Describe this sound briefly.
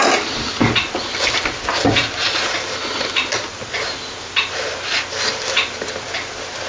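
A Nike LeBron basketball sneaker being handled on a hard counter: irregular knocks, clicks and short scraping sounds.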